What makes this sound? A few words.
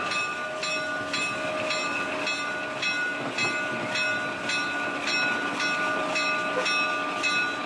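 locomotive bell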